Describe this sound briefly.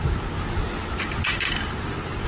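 Plastic kulfi mould lids being pressed onto a plastic mould tray.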